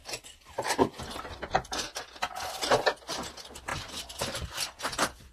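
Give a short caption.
Curtains being taken down: fabric rustling and bunching, with scattered clicks and knocks from the curtain rod and hardware.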